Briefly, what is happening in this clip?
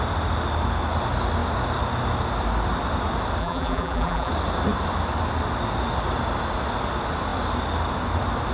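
Insects chirping outdoors at dusk.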